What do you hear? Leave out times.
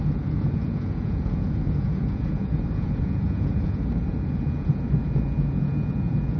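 Cabin noise of an Airbus A319 heard from a window seat over the wing.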